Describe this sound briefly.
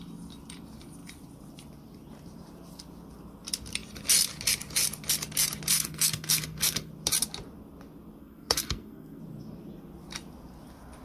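Metal parts of a chain hoist being fitted together by hand: sharp metallic clicks and clacks in irregular runs.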